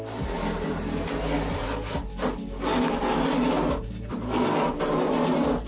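Utility knife scraping and cutting into gypsum board along an aluminium straightedge, in repeated strokes that are loudest around the middle and again near the end.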